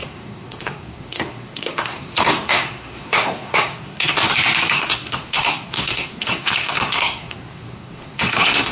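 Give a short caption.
Typing on a computer keyboard.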